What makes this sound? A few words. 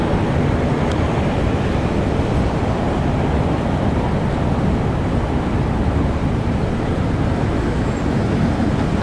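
streetcar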